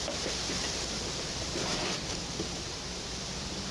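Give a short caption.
Steady hiss of noise.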